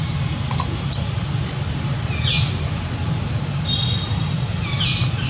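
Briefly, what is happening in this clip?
An animal calling.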